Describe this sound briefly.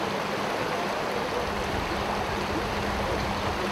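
Steady rush of a shallow mountain torrent running over rocks and stones.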